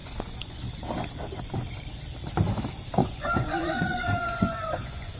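A rooster crowing once, one long held call about three and a half seconds in, with a few short knocks around it.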